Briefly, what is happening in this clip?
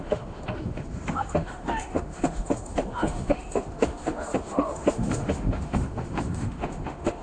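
Quick, even clacking of steady movement along a concrete sidewalk, with brief voice sounds now and then.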